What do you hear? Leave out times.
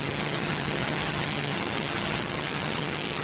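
Strong storm wind blowing steadily.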